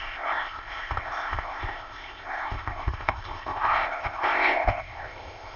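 Skateboard wheels rolling on rough concrete, the rolling noise swelling and fading as the board turns, loudest about three and a half to four and a half seconds in, over a low wind rumble on the head-mounted camera.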